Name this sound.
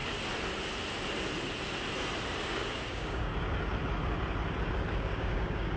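truck engine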